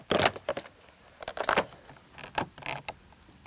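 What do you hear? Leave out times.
Claw hammer driving nails into vinyl J-channel and siding.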